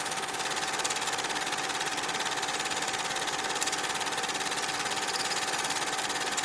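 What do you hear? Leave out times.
Super 8 film projector running: a steady mechanical whir with a constant hum-like tone.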